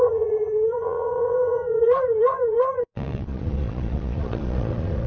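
Siberian husky howling: one long howl that drops a little in pitch early on, then wavers up and down several times before it is cut off about three seconds in. A low steady rumble follows.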